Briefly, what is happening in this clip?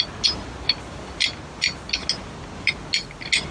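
Light, irregular metallic clicks and ticks as a pulling hook is screwed by hand onto the threaded end of a steel slide hammer.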